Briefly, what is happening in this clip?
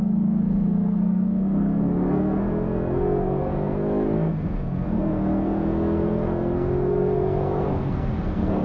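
2012 Ford Mustang GT's 5.0 V8 with an aftermarket exhaust, heard from inside the cabin while driving.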